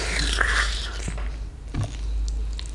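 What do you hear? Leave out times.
Close-up eating sounds of Korean fried chicken wings being bitten and chewed: irregular crunching and many small clicks, over a steady low hum.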